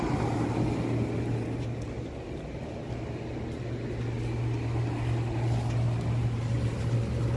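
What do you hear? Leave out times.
1984 Day & Night 541D heat pump outdoor unit running in heat mode: a steady low electrical hum under the rush of the condenser fan's air.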